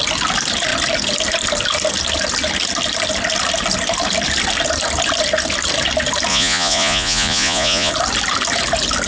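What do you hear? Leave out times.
Water in a fish tank trickling and bubbling steadily, with many small splashy ticks and no pauses.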